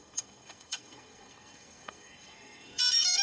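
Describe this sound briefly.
DJI Phantom 3 Professional powering up: a few faint clicks from the battery button, a faint rising tone.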